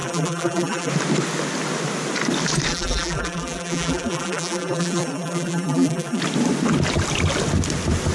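A hooked bass splashing and thrashing at the water's surface close to the bank as it is reeled in and grabbed, in irregular bursts that grow busier in the last few seconds, with wind buffeting the microphone.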